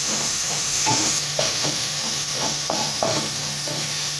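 Onion-tomato masala sizzling in a non-stick kadai while a utensil stirs and scrapes through it, with irregular scrapes a few times a second over a steady frying hiss. The tomato has just gone in and is being sautéed into the masala.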